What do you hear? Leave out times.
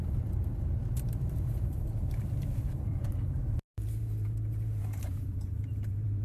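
Car engine and road noise heard from inside the cabin: a steady low drone as the car climbs a steep, winding road under load, with the engine labouring.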